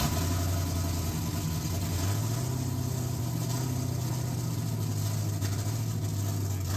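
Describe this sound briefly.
Swapped LQ4 6.0-litre V8 with a Brian Tooley Racing cam, loud through its muffler.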